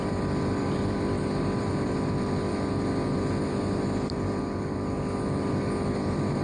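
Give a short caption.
Aquarium air pump running with a steady electric hum, feeding an air stone in the tank.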